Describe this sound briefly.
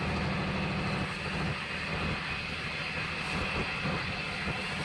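Fishing boat's engine running steadily with a loud, low drone.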